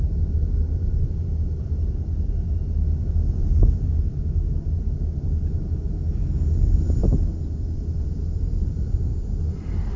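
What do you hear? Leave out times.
A steady low rumble with a couple of small clicks.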